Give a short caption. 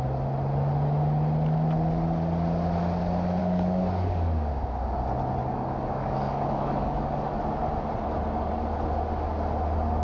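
BMW M Roadster's straight-six engine under way with the roof down.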